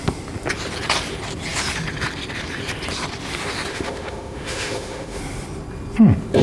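Pages of a paperback book being turned and handled close to a microphone: faint paper rustles with a few soft ticks. Near the end comes a short, louder burst of a man's voice.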